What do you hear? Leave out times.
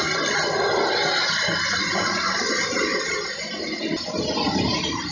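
Hornby OO gauge model locomotive and its coaches running on the layout's track.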